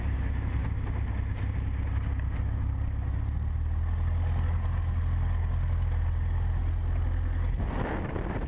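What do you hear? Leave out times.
Bearhawk light aircraft's piston engine and propeller running during the landing roll on a grass strip.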